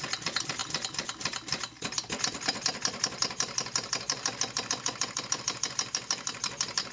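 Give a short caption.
Homemade twin-cylinder compressed-air motor, its pistons set about 10 degrees apart, running on 70 psi shop air: a rapid, even train of exhaust puffs as the flywheel spins.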